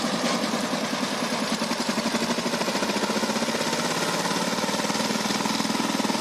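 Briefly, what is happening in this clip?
Power tiller's single-cylinder diesel engine running steadily.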